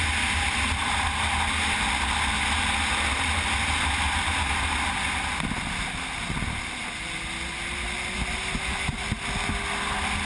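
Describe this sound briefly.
Sport motorcycle riding at speed: a steady rush of wind on the microphone over the engine, whose note rises and falls gently with the throttle.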